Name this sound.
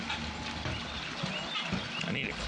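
duck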